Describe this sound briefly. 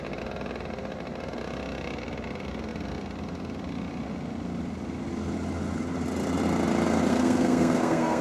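Two-stroke racing kart engines at full race pace, the revs climbing in rising whines along the straights and dropping off into corners.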